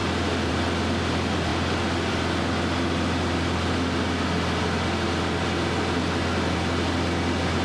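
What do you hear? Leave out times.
Aero Boero AB-115 light aircraft's single piston engine and propeller running steadily at takeoff and climb power, a loud, even drone heard from inside the cockpit.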